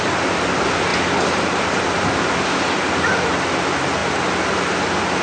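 Steady room noise in a large hall: an even rush with a faint low hum beneath it, and a few slight soft bumps as the rows of worshippers move in prayer.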